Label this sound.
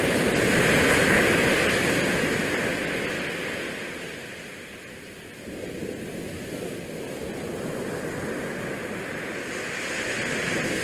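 wind and waves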